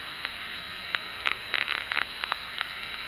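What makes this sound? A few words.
room tone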